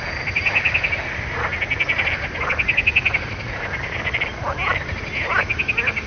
Odervorland Groß Neuendorf-Lebus, Deutschland - pond, frogs
pond near village Groß-Neuendorf, early evening frog concert
(Sony PCM D50, DPA4060)
Letschin, Germany, 31 May 2015, 18:35